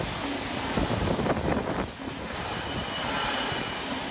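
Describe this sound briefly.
Steam locomotive 5917, a D59-class 2-8-2, working a passenger train past.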